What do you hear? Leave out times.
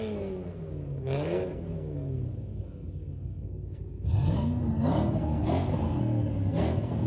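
Parked car's engine being revved over and over in quick blips.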